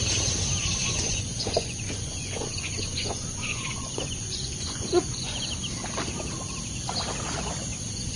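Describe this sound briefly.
Outdoor rural ambience.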